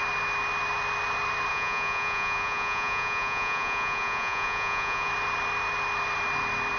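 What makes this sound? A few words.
electric drill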